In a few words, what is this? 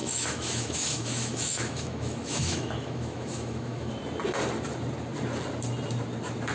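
air pump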